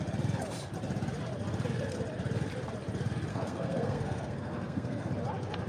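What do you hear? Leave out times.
Street ambience: a steady low rumble of motorcycle engines and traffic under faint, scattered voices of people in the street.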